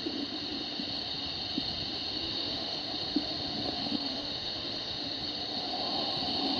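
Steady background hiss with a few faint ticks scattered through it.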